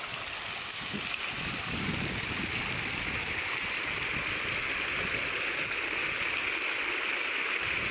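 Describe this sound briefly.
Fountain water falling in streams from a disc atop a stone pillar into a round basin, splashing steadily.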